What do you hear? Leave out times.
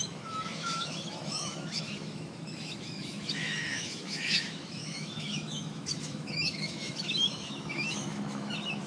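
Many small birds chirping and twittering in quick, scattered calls throughout, over a steady low hum.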